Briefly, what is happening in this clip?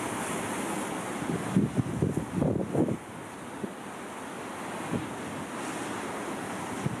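Wind on the microphone: a steady rush.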